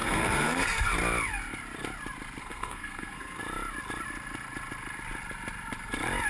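Sherco 250 cc trials motorcycle engine revved up sharply about half a second in, then dropping back to low revs with a run of short clicks, and revved again briefly near the end.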